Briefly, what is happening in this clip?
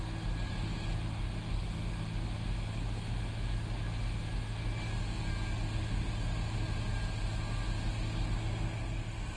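Larue snow blower on a wheel loader and a dump truck's diesel engine running steadily while the blower throws snow into the truck box.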